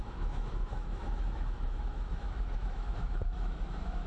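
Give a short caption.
Go-kart engines running flat out, heard from on board one kart while racing others. The engine pitch rises and falls with speed through the corners.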